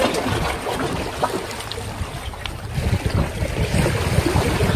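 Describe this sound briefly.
Small sea waves washing against the rocks of a breakwater, with wind buffeting the microphone.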